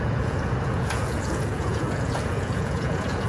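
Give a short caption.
Steady low rumble of background noise, with a few light clicks as metal ladles and cups are handled.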